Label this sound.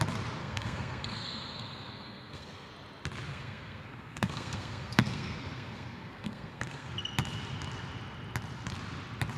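basketball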